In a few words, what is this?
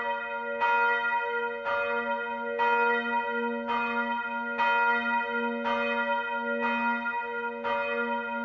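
church bell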